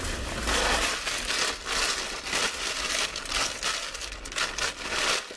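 Clothing rustling and crinkling close to the microphone, with scratchy handling noise as the handheld camera is jostled, while clothes are changed in a car. The scratching goes on unevenly throughout, with no rhythm.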